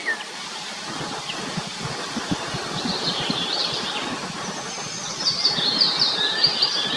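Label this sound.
songbird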